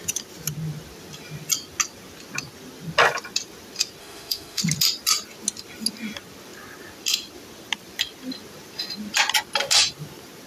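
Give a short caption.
Small plastic toy train parts being handled and fitted together by hand.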